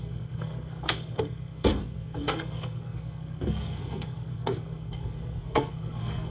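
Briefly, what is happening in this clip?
Spacer tabs being yanked out from between the boards of a wooden privacy screen, a sharp snap each time, about eight in all at uneven intervals. A steady low hum runs underneath.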